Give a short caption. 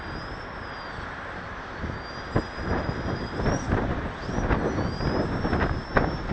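Wind buffeting the microphone in gusts, with the faint whine of a small radio-controlled model airplane's motor rising and falling in pitch as it flies overhead.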